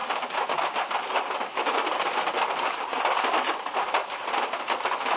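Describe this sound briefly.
Heavy rain falling on a small car's metal roof, heard from inside the cabin as a dense, steady patter with many single drops ticking out above it.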